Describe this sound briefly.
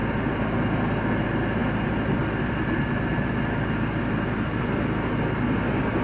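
Steady low hiss of the recording's background noise with a faint low hum underneath, and no distinct sound event.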